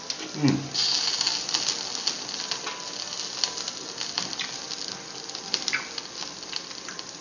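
Meat sizzling on an electric tabletop grill: a steady hiss full of small crackles and pops. A short sound falling in pitch comes about half a second in, and the sizzle turns louder for a moment just after it.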